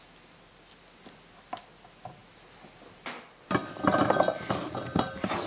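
A few faint taps of a knife on a plastic cutting board, then, about three and a half seconds in, a dense clatter as diced bell pepper is scraped off the board into a stainless steel pot, the pieces and the board's edge knocking on the metal with brief ringing.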